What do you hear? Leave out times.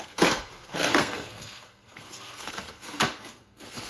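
Hardened spray-foam packing and plastic wrap being pulled and broken apart by hand: irregular crinkling and crunching, with several louder cracking bursts.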